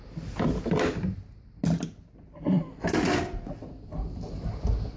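About five sharp knocks and clatters from pliers working a hose clamp onto the dishwasher drain hose at the garbage disposal's inlet.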